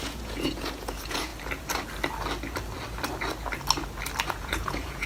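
Someone biting into and chewing a slice of toasted French bread pizza, the crust crunching in many small, faint crackles.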